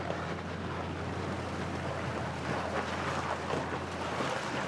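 Truck engine running steadily under load while towing a trailer through a rough, rocky creek crossing, with a steady rush of water and tyre noise and scattered knocks from rocks.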